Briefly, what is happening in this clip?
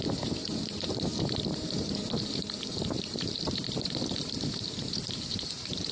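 Jackfruit pieces and seeds deep-frying in a wok of hot oil, bubbling and sizzling with a dense run of small, irregular pops.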